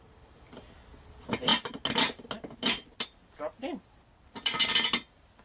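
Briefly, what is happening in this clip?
TTI axle stand being worked by hand, its ratchet handle lifted and the column moved up and down: a run of metal clicks and clanks.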